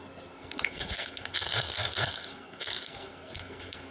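Handling noise while a passage is looked up: a few sharp clicks and, about a second in, a short crinkly rustle lasting about a second and a half.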